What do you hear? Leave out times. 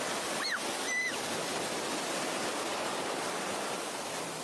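Shallow ocean surf washing in and foaming around, a steady loud rush of water.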